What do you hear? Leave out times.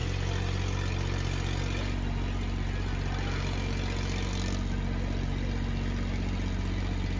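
Tractor diesel engines running hard and steady under load in a tractor tug-of-war pull.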